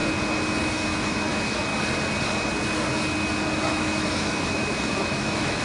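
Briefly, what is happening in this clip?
Yotta flatbed UV printer running while printing on TPU film: a steady machine whir with a constant high-pitched whine and a lower hum.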